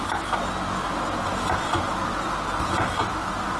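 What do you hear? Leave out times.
Kitchen knife slicing a cucumber on a wooden cutting board.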